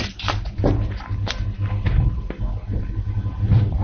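A deck of tarot cards being shuffled and cut by hand, giving soft, scattered clicks and slides of cards against each other and the table.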